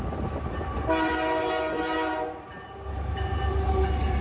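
Canadian Pacific diesel freight locomotive's air horn sounding one long chord of about a second and a half, then a shorter, quieter blast, over the low rumble of the locomotive drawing near.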